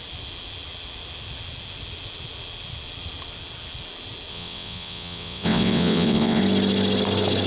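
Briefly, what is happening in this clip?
Summer woodland ambience: a steady high drone of insects, with a low hum underneath that changes abruptly several times.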